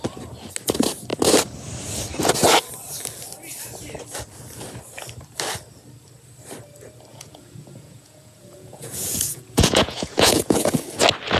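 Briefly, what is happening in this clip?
Someone eating a burger close to the microphone: bites and chewing, with crinkling and scraping from handling the food and the phone. The sounds come in scattered, irregular bursts.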